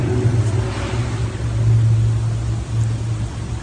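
A steady low hum with a faint hiss above it, and no speech.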